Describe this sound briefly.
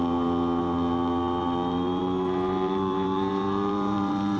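Skywalker X-8 flying wing's electric motor and pusher propeller, heard from the onboard camera.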